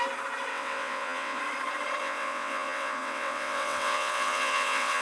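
750 W rear hub motor of an e-bike spinning the raised rear wheel under full twist throttle on pedal assist level 5, its top-speed setting. A steady electric motor whine climbs quickly at the start and then holds level over a broad whirring of the spinning fat-tyred wheel and chain.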